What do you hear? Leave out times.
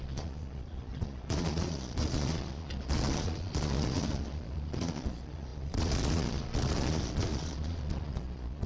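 Aerial fireworks display: shells bursting overhead in rapid, overlapping succession, a dense, loud run of booms and bangs with no pause between them.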